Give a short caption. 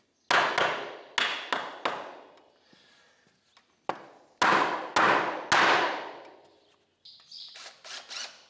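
Hammer blows on wood, in quick runs of several strikes, pounding boards tightly into half-lap notches.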